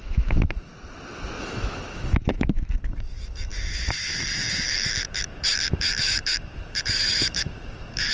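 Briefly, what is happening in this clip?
Ocean surf washing and wind buffeting the microphone, with loud splashes and scuffs as a shark is carried down the wet beach and let go in the breaking waves.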